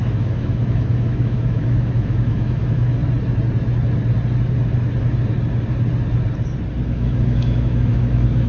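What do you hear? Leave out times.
13.5K BTU Dometic rooftop air conditioner running with a steady low hum, its fan alone while the thermostat has the compressor off.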